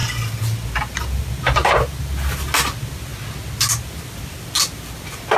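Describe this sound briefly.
About ten light, scattered clicks and taps as a cutting plate and thin metal cutting dies are handled and set down while dinosaur shapes are laid out for die cutting.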